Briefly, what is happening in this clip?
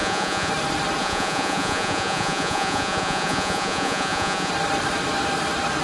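Cooling fans of rack-mounted network switches and servers running steadily: an even whir with a constant whine.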